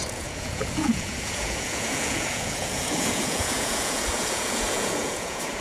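Small waves breaking and washing up a pebble shore, with wind rumbling on the microphone. A brief sharp tap about a second in.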